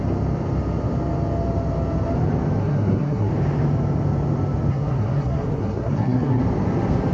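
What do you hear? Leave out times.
Volvo B7LA articulated city bus running under way, a loud diesel rumble with a faint whine that rises and drops back several times.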